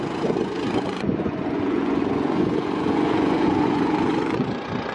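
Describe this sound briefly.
Small single-cylinder go-kart engines running, a steady buzzing drone.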